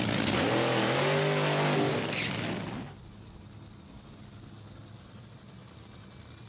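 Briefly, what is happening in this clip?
A race car engine running loud.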